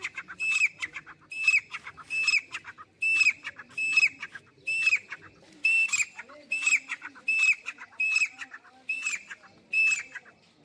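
Grey francolin calling over and over, a loud call about every three-quarters of a second. Each call is a high note that drops in pitch, followed by a quick stuttering run of clicks.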